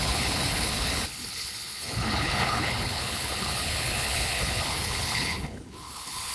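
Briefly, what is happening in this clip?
Air and seawater rushing in and out of a hole in coastal lava rock as the surge rises and falls, the 'breathing' of the rock.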